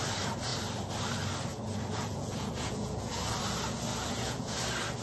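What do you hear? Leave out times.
A gloved hand rubbing and smearing acrylic paint across a stretched canvas, a continuous rub made of many short, quick strokes.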